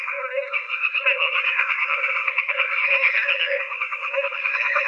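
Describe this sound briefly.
A frog chorus: many frogs croaking in a dense, fast-pulsing chatter over a steady, wavering lower drone.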